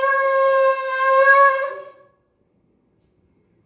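A shofar blown in a long, steady held note that dies away about two seconds in.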